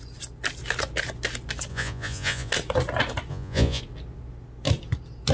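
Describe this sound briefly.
A deck of tarot cards being shuffled by hand: quick, irregular card flicks and snaps.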